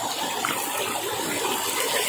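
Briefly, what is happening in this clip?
Natural mountain water running in a steady trickling flow, with a few faint knocks.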